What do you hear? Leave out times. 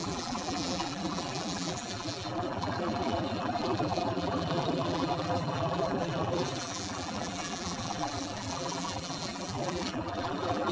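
Homemade circular sawmill blade ripping johar (jowar) logs into planks.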